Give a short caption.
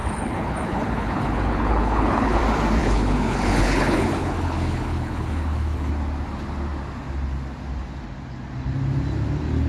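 Road traffic going by on the village street: two vehicles pass.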